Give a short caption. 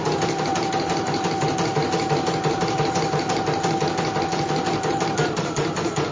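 CNY computerized embroidery machine stitching a design: a fast, even run of needle strokes, with a motor whine that comes and goes and shifts in pitch as the hoop carriage moves.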